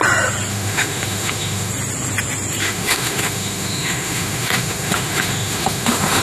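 Scattered small clicks and taps of a white cardboard phone box and its plastic accessories being handled, with one sharp click about four and a half seconds in.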